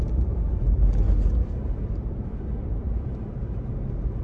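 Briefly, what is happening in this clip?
A car driving.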